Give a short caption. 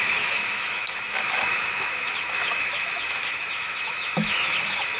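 Outdoor lake ambience of songbirds chirping and trilling over a steady high-pitched chorus.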